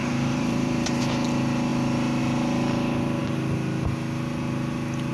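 A generator's engine running with a steady hum. A few light clicks and a knock about four seconds in, as the phone is handled.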